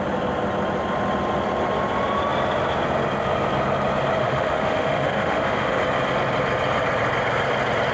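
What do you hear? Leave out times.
Diesel semi tractor's engine running as the truck drives slowly by. It is steady and grows gradually louder, with a thin whine that drifts up and down in pitch.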